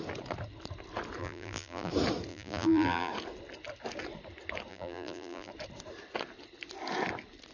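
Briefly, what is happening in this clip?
Footsteps crunching on loose gravel at an uneven walking pace, with a few louder scuffs.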